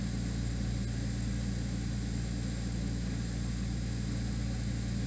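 Window air conditioner running, a steady low hum with an even airy hiss.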